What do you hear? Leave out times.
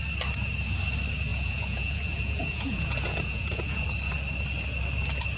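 Insects trilling steadily at a high pitch, with a few sharp clicks or taps scattered through.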